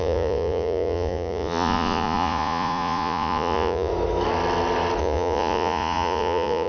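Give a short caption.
Small two-stroke engine of a gas-powered stand-up scooter running under throttle as it is ridden.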